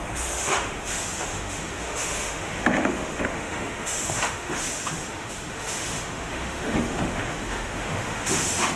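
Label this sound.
sanding machine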